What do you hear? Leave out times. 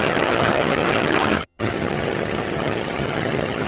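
Steady rushing of flowing water, like a stream.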